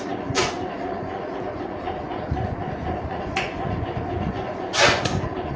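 Adhesive tape being pulled off its roll in three short rips, the last one about five seconds in the longest and loudest, over a steady background hum.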